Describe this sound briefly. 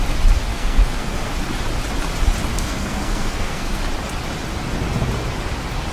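Steady rain falling, an even hiss, with a low rumble underneath that swells and fades.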